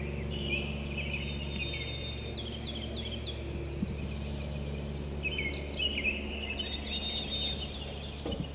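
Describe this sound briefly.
Songbirds singing.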